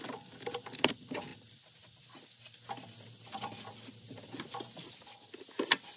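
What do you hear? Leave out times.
A rubber serpentine belt being fed by a gloved hand over the engine's pulleys, with no engine running.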